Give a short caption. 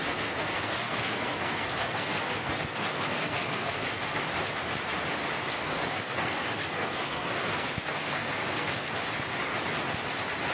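Jacquard power looms running with a loud, steady, rapid mechanical clatter.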